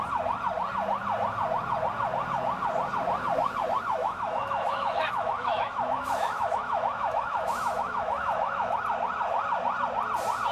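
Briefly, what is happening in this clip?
Fire engine siren on a fast yelp.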